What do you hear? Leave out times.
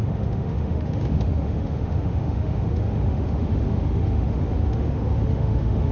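Semi truck's diesel engine running steadily with tyre and road noise, heard inside the cab while cruising at freeway speed: a constant low hum.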